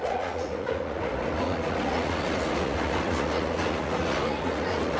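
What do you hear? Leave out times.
London Underground Northern Line train (1995 stock) running through the tunnel, heard from inside the carriage: a loud, steady rumble with wheel-on-rail clatter.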